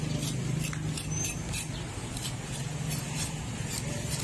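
Roasting lechon pig skin crackling, with irregular sharp pops a few times a second as the skin crisps near the end of cooking, over a steady low hum.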